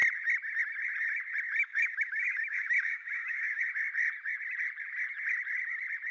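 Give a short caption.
European bee-eaters calling: a quick run of repeated calls.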